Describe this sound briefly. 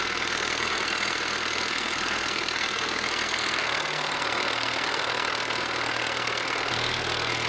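Sabb M4 marine diesel engine running steadily at idle with a fast, even beat, its note shifting slightly a few times. It is running smoothly on its rebuilt mechanical injector pump and new electric lift pump.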